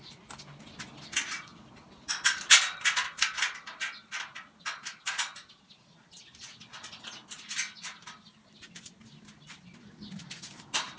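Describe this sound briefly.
Irregular metallic clanks and knocks of square steel tubing and fittings being handled and fitted together, in three louder clusters.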